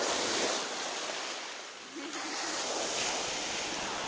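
Waves washing onto a pebbly shore, swelling loudest in the first second, easing off around two seconds in, then rising again.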